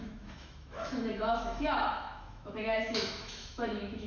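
A woman's voice in a few short spoken phrases, separated by brief pauses.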